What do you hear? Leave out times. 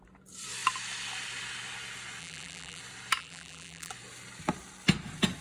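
Clicks and knocks of a utensil against a nonstick frying pan.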